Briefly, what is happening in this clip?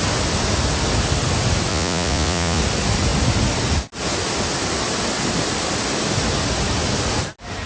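Wachirathan Waterfall in heavy flow: a loud, steady rush of falling water.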